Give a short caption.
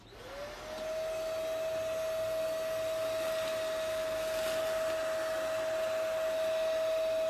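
Deerma DX900 handheld vacuum cleaner switched on.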